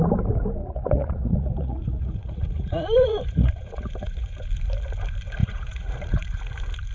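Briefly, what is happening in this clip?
Muffled underwater sound of a diver swimming: water rushing and bubbling in uneven surges against the camera housing.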